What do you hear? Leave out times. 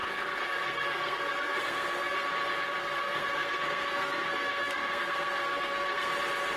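Metal lathe running at speed with a steady whine while the tool takes a smoothing cut across the face of an aluminum part.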